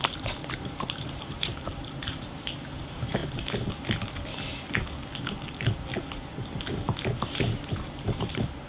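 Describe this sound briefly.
French bulldog gnawing a hard cow-stick chew.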